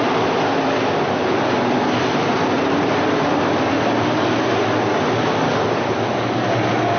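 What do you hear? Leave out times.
A field of IMCA Modified dirt-track race cars racing around the oval, their V8 engines running loud and steady as they pass and circle the track.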